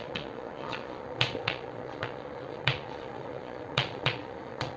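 Chalk writing on a chalkboard: about a dozen short, sharp taps and clicks at an uneven pace as the chalk strikes and drags across the board.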